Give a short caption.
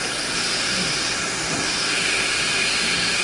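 Steady rushing hiss of dental suction drawing off the plume while a diode laser cuts gum tissue, with a thin high steady tone that comes and goes.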